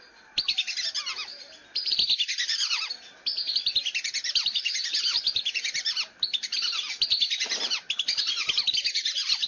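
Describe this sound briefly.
A flock of whistling ducks calling, many shrill falling whistles overlapping densely, broken by a few short pauses. It is a recorded lure call used to draw whistling ducks in.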